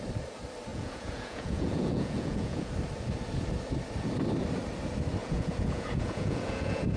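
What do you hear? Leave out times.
Suzuki V-Strom 650's V-twin engine running at low speed on a dirt trail, a steady hum under uneven low rumble and wind buffeting on the bike-mounted microphone.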